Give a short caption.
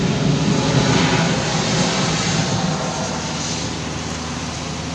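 Passenger jet airliner's engines during its landing rollout on a wet runway.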